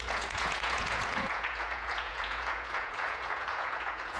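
Legislators applauding: many hands clapping together, loudest in the first second and a half, then settling into steady applause.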